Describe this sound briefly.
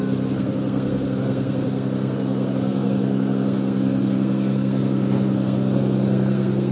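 A vehicle engine idling with a steady low hum.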